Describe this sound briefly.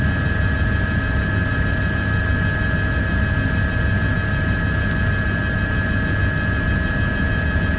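Steady drone of an aircraft in flight: an even low rumble with a constant high whine above it.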